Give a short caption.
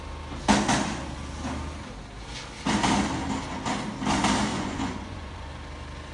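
Front-loading garbage truck running steadily while its hydraulic forks lift a dumpster over the cab and tip it into the hopper. The metal container bangs and clatters as it is dumped and shaken out.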